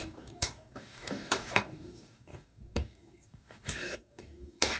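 Kitchen knife blade knocking on a wooden board as dough is cut into pieces: a series of irregular sharp knocks.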